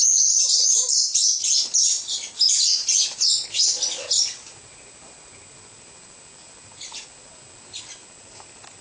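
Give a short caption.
Amazon parrot bathing in a bowl of water, splashing and flapping its wings in rapid, uneven bursts.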